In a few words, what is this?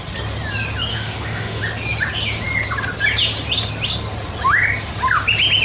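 bird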